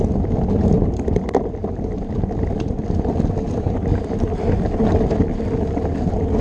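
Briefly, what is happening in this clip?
Wind buffeting and rumble on a camera microphone carried on a mountain bike riding a rough dirt trail, with scattered knocks and rattles as the bike goes over bumps.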